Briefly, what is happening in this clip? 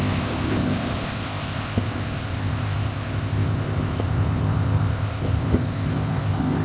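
The longboat's outboard motor running steadily under way, its pitch rising and falling a little as the speed shifts, with wind and water rush around it.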